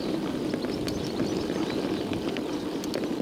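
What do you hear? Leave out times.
1991 Scott Montana mountain bike being ridden over a rough road: steady tyre noise with many small irregular clicks and rattles from the bike.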